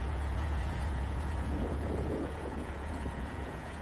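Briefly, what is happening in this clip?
Loud, steady low rumble of a heavy vehicle engine running.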